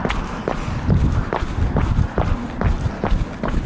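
Running footsteps on a concrete sidewalk, an even footfall about every 0.4 seconds, over a low rumble.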